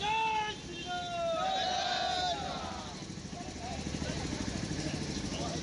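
A group of men shouting slogans together in rising and falling calls for about three seconds. Then an engine runs under street babble, louder from about three and a half seconds in.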